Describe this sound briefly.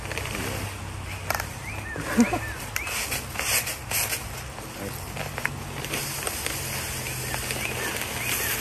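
Seed being poured from a paper bag into a hand-held spreader bag.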